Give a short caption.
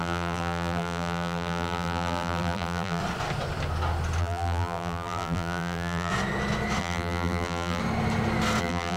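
John Deere 6140R tractor's six-cylinder diesel engine running under load while pulling a tine cultivator through dry soil.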